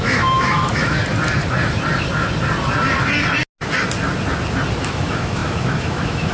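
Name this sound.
duck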